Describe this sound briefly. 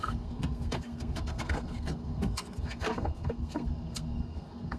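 A JBA exhaust header being twisted and rotated into place, giving a scatter of irregular metal clanks, clicks and scrapes as its tubes knock against the engine and frame.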